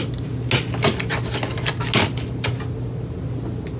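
Plastic DVD case being handled and opened: one sharp click under a second in, then scattered lighter clicks and taps.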